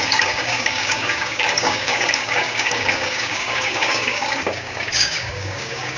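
Tap water pouring steadily into a stainless steel pot, filling it, with a short clatter about four and a half seconds in.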